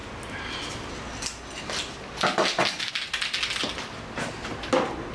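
Light clicking and rattling of small objects being handled, mostly in a cluster around the middle, with a couple more near the end.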